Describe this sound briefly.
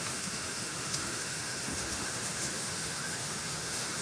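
Hot water running steadily from a tap, with a few faint small clicks over it.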